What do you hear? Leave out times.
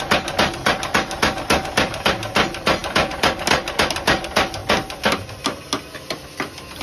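45 kg Hercules mechanical power hammer pounding a red-hot steel cultivator shovel blade in a rapid, even rhythm of blows.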